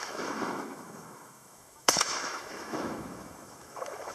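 Shotgun shots at flying ducks: the echo of one shot fades in the first second, then a second shot cracks about two seconds in, its report rolling away over about a second. A few light clicks follow near the end.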